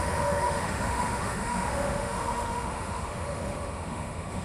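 TGM8KM diesel shunting locomotive passing and pulling away, its engine running with a steady whine over the low rumble of wheels on the rails. The sound eases slightly near the end as it moves off.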